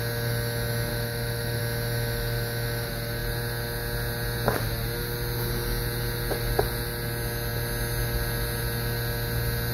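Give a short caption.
Steady electrical hum: a low buzz with a stack of steady overtones that never changes. A few faint soft clicks come through it.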